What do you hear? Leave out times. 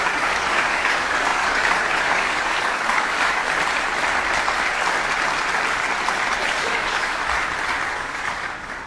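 Audience applauding, steady and sustained.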